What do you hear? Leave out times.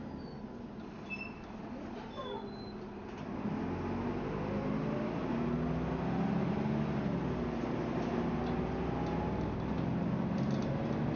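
Optare Tempo single-deck bus heard from inside the saloon.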